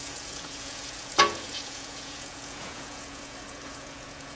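Butter sizzling steadily as it melts and foams in a stainless steel frying pan, being heated almost to browning. One short, sharp tap comes about one and a half seconds in.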